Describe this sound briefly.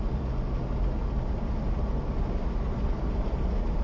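Steady low rumble of a car driving at road speed: engine and tyre noise, heard from inside the cabin.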